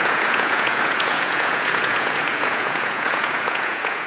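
An audience applauding: dense, even clapping that starts to die away near the end.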